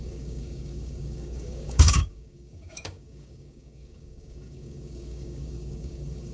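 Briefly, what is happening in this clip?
Serving tongs and a spoon scraping and clinking against a cooking pan and ceramic bowls as lo mein is dished up, over a steady low hum.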